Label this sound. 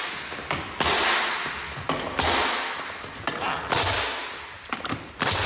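nail gun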